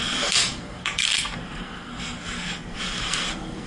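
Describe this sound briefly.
Ratchet wrench on the crankshaft of a Ford 4.6-litre two-valve V8, clicking in short irregular bursts as the engine is turned over by hand. The crank is being rotated through two full turns to check that the cam timing marks return to the same spots.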